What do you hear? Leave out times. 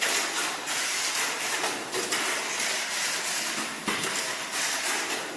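Tamiya Mini 4WD car with an SFM chassis and Light-Dash motor running at speed on a plastic multi-lane track: a dense, rushing whir of motor and gears with a rapid clatter of rollers and chassis against the lane walls.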